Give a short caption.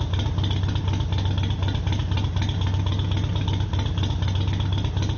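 Harley-Davidson Sportster Iron 883's air-cooled V-twin idling steadily through Cobra Speedster Short slash-cut exhaust pipes, with a deep, even low tone. The engine runs a Vance & Hines Fuelpak FP3 tune that lowers the idle to 800 rpm.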